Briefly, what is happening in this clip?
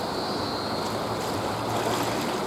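Steady harbour ambience: an even noise with a faint low hum, as from moored ships' machinery, and wind on the microphone.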